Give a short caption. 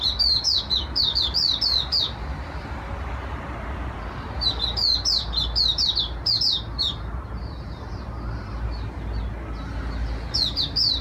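A caged songbird singing.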